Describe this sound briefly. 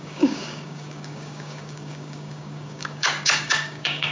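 Puppies scrabbling in a plastic laundry basket.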